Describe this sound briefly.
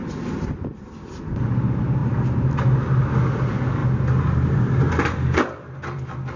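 Skateboard wheels rolling on concrete, with many sharp clacks as the board's tail pops and the deck lands back on the ground.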